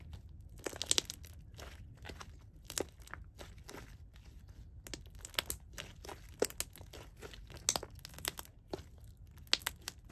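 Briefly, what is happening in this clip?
Jiggly, watery milky-clear slime being squeezed, stretched and folded by hand, giving an irregular string of sharp wet clicks, pops and squelches.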